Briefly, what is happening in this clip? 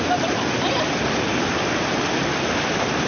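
Water pouring over a concrete check dam and churning in the pool below, a loud steady rush.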